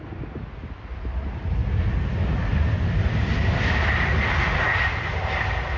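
Jet airliner on approach to land passing close by: the engine rumble builds from about one and a half seconds in, with a high steady whine that is loudest around four to five seconds in.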